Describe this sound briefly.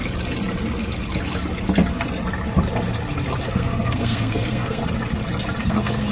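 Steady running, trickling water, with a faint low hum under it and a few soft ticks or splashes.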